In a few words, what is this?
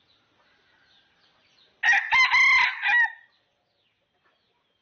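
junglefowl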